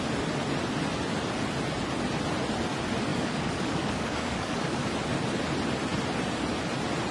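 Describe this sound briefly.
Waterfall and rock cascades rushing steadily, an even, unbroken hiss of falling water.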